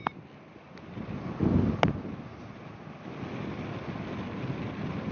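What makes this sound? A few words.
wind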